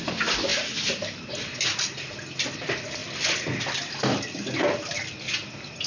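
Pinakbet vegetables simmering in their broth in a non-stick frying pan, a steady bubbling, with a few sharper knocks of pan or utensil.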